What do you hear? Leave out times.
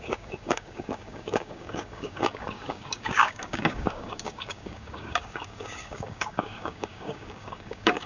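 Someone eating mixed rice: chewing and lip smacking with scattered short clinks and scrapes of a wooden spoon and chopsticks on a stainless steel bowl.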